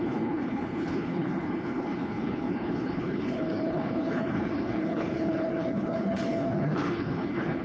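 Inside an LIRR M7 electric multiple-unit car running between stations: a steady rumble of wheels on rail with a faint steady whine. Scattered light clicks, and a sharp knock about seven seconds in.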